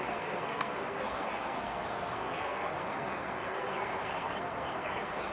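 Small birds chirping, short high calls repeating every second or so, over a steady background noise.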